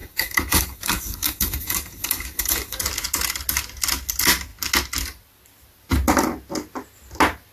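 A small precision screwdriver clicking and scraping on a screw and the plastic and metal frame of a ThinkPad T61 laptop as it is undone. Quick, irregular clicks and taps run for about five seconds, stop briefly, then a few more come near the end.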